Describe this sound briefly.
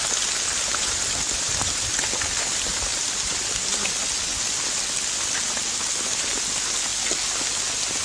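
Steady rain falling: an even hiss sprinkled with many small drop ticks.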